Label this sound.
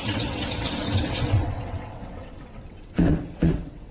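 sink water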